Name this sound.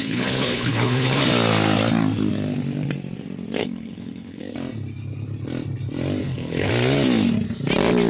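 pit bike engine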